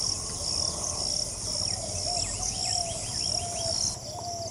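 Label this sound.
insect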